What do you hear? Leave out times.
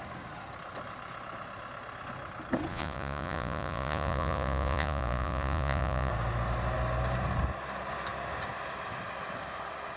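Kubota M6040SU tractor's diesel engine running as it works the soil with its front blade and disc plough. The engine note rises and falls.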